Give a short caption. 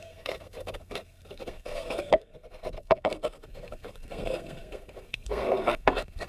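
Water heard through a waterproof action-camera housing.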